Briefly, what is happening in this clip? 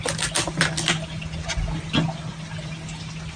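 Rubber bands being stretched by hand and let go onto a watermelon's rind, making a run of light clicks and snaps.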